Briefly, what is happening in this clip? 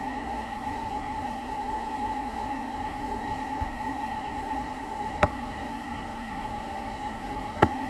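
Computer mouse clicks.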